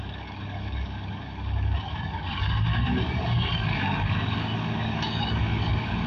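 Diesel farm tractor engines running hard under load while towing a heavily laden trailer; the engine note grows louder about two seconds in and holds.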